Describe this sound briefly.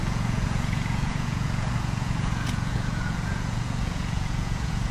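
Steady low rumble of outdoor ambience, with no clear single event standing out.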